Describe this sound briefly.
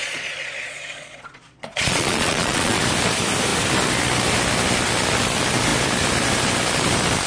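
Parkside PBH 1500 F6 SDS hammer drill in chisel mode, hammering a flat chisel into a plastered masonry wall and chipping it away. It runs in several long bursts with short breaks between them.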